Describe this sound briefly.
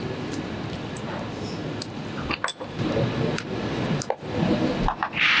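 Scattered light clicks and taps of serving ware being handled on a wooden board and counter over a steady kitchen background.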